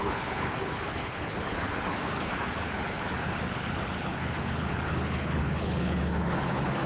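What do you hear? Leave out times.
Airbus A330-900neo's Rolls-Royce Trent 7000 turbofans running at low taxi thrust.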